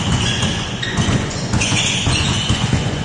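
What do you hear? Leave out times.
Many basketballs being dribbled at once on a hardwood court in a large gym hall, a dense, irregular patter of overlapping bounces, with short high squeaks now and then.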